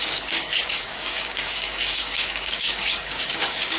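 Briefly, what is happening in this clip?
Paintbrush laying oil paint onto the painting.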